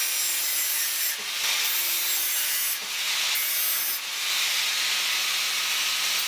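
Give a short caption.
Steel being sawn by hand on a toothed steel blade clamped in a vise, a continuous rasping scrape.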